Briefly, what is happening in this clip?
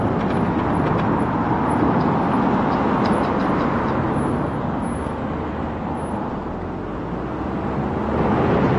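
Wind rushing over the helmet and microphone with tyre and road noise from a scooter riding at around 20 mph.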